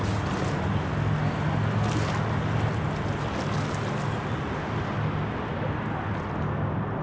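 Steady low engine rumble over a wide bed of outdoor city noise, with no strokes or changes in pitch; a faint hiss on top fades away in the second half.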